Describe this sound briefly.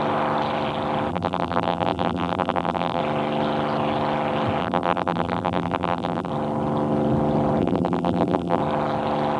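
The Packard Merlin V-12 engine of CAC Mustang A68-1 running steadily on the ground as a drone of even pitch, its propeller turning.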